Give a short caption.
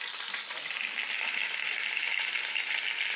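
Raw chicken pieces frying in hot olive oil in a stainless steel pot.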